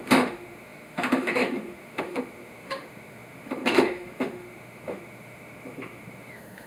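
Irregular plastic and wooden toy clicks and knocks, about a dozen, some in quick clusters, as a toddler handles a toy steering wheel and a pull toy with a wooden handle.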